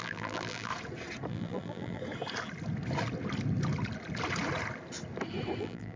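A hooked snakehead thrashing at the water surface, making a series of irregular splashes, heaviest around the middle.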